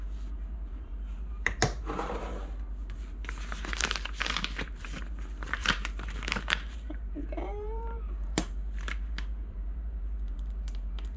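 A spoon scraping thick icing out of a glass jar into a piping bag, with the bag rustling and crinkling as it is filled and twisted, and scattered clicks and taps. A brief squeak that rises and then falls comes about seven seconds in, over a steady low hum.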